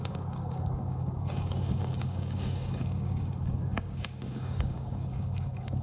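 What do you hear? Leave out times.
Campfire crackling, with scattered sharp pops over a steady low hum.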